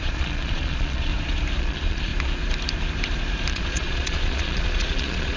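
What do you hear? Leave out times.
Ducati Monster S2R 800's air-cooled L-twin engine under way, with wind rushing on a chest-mounted microphone.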